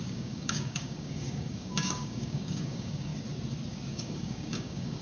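A metal utensil scraping and clinking a handful of times against a stainless steel mixing bowl while a patty is worked through wet egg-replacer batter, over a steady low hum.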